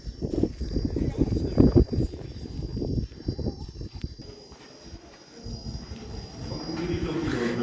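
Footsteps crunching on gravel while walking, with a steady high insect drone behind. The crunching dies away about four and a half seconds in.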